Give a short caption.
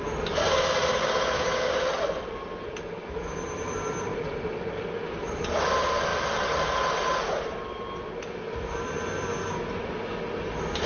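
Safan servo-electric press brake cycling.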